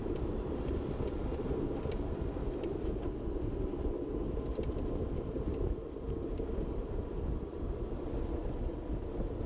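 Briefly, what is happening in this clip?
Mack Granite diesel plow truck driving with its wing plow down, heard from outside the cab: a loud, steady rumble of engine, wind and snow rushing off the plow.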